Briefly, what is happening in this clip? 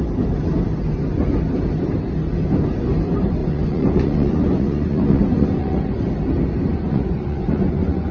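Seoul Metro Line 1 electric train running along the track, heard from inside the car.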